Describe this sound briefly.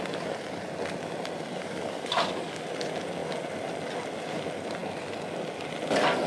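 A backpacking stove burning under a pan of frying meat, a steady rushing sizzle.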